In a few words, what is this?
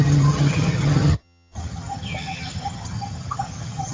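outdoor ambience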